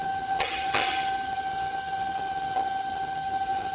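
Two-post car lift's electric hydraulic pump running with a steady high whine as the carriages rise. Two metallic clacks come about half a second and a second in, and a fainter one near the middle: the mechanical safety locks catching every few inches as the columns' carriages climb.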